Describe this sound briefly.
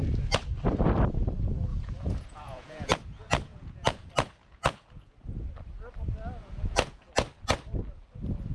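Dan Wesson PM-9 1911 pistol in 9mm firing in rapid strings, often in quick pairs, with short pauses between strings.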